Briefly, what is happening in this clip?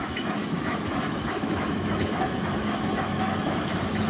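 Botchan Ressha, a diesel-powered replica of a small steam locomotive, passing on street tram track.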